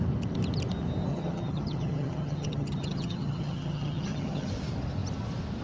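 Low wind rumble on the microphone with short bird chirps scattered through the first half, and a faint steady whine from the electric RC plane's motor flying high overhead.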